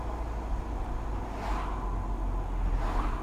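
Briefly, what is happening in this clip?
Low, steady engine and road rumble inside a moving Mercedes-Benz car's cabin in city traffic.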